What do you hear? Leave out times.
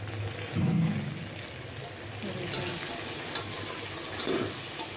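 Mutton, tomatoes and green chillies sizzling in hot oil in a pressure cooker while a spoon stirs them, with steady sizzling and scattered clicks and scrapes of the spoon against the pot.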